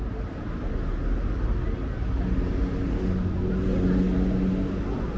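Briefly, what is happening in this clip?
City street traffic.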